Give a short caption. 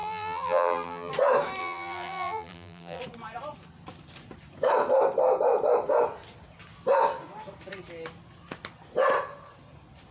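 A dog barking in repeated bouts of short, loud barks.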